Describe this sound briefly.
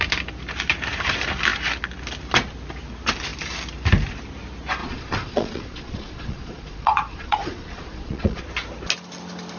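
A wooden spoon clinking and scraping against a small glass beaker as a sauce is stirred, a dense run of small clicks and crackles.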